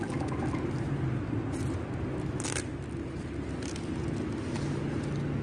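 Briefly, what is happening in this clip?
Scissors snipping and packing tape and plastic wrapping being cut, peeled and torn off a cardboard parcel: repeated crackling, scraping and rustling over a steady low hum.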